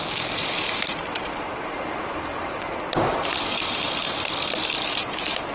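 A video camera's zoom motor whirring twice, a high hum lasting a second or two each time, with irregular sharp clicks and knocks from handling the camera throughout.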